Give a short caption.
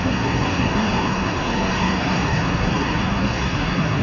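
Steady low background hum with a faint pitched drone, like a motor running in the room.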